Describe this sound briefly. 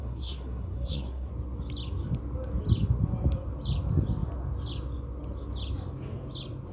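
European goldfinch chirping.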